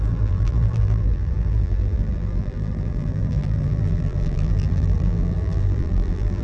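Land Rover Defender TD5 2.5-litre five-cylinder turbodiesel engine pulling up a hill, heard from inside the cabin with road noise. The engine note steps up about two and a half seconds in.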